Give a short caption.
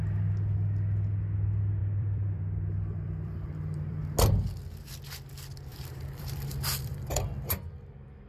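A vehicle engine running steadily.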